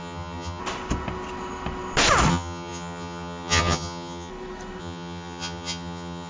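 A pneumatic wrench runs briefly on the bolts of a diesel common rail high-pressure pump, with a short whir whose pitch falls as it spins down about two seconds in, and a shorter burst near four seconds. Light clicks and metal-on-metal handling sounds come in between.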